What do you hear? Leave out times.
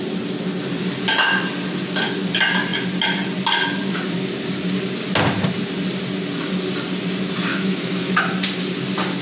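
Metal pots and utensils clinking and knocking.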